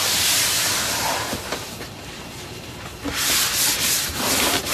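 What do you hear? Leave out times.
A towel rubbing chalk paint dust off a plastic cutting mat.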